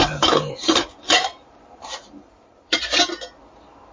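Plastic and metal clatter of a black insulated food jar's lid being opened and handled: a quick run of knocks and scrapes, then another short cluster of knocks about two and a half seconds in as a ladle and chopsticks work in the pot of udon soup.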